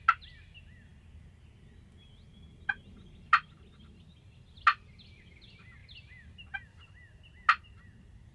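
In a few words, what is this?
turkey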